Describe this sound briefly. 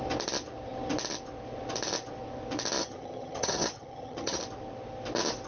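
MIG welder laying short tack welds on thin-gauge truck body sheet metal.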